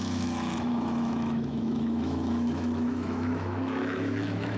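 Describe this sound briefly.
Vintage modified race cars running practice laps on a short oval. Their engine notes rise and fall in repeated sweeps as they come around and pass, several overlapping at once.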